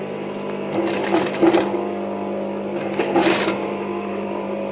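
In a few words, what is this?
sewing machine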